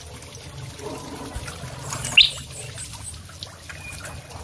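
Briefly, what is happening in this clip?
Ruby-throated bulbul (kutilang emas) calling.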